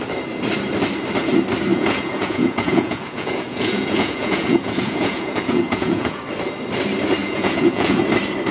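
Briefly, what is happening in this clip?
Passenger train coaches rolling past close by: a steady rumble of steel wheels on the rails, with clickety-clack clicks from the wheels crossing rail joints and a faint thin whine from the wheels.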